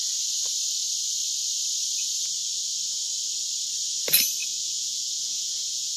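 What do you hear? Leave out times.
A dense, steady high-pitched chorus of summer insects buzzing.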